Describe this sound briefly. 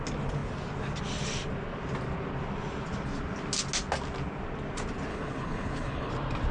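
Dry sticks being handled and laid over a fire bed of ash: scattered light clicks and knocks of wood on wood and stone, with a few sharper knocks now and then.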